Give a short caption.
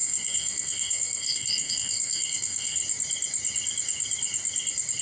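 Night insects, crickets, calling together.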